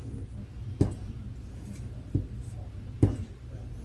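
Light handling taps of craft tools on a cutting mat: a sharp click as a hot glue gun is set down, then three quieter separate taps over the next few seconds as a craft knife is picked up and handled.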